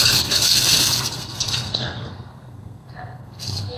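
Powdered laundry detergent being poured from a plastic container into a bowl: a grainy hiss of falling granules for about two seconds that trails off.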